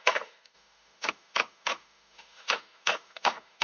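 Claw hammer driving nails into wooden poles: sharp taps in short groups, two, then three, then four.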